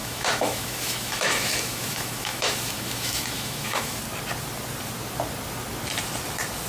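Scattered light clicks and taps from handling a hair flat iron: picking it up and clamping its plates shut on a strand of hair, about ten sharp clicks in all. A faint steady low hum runs underneath.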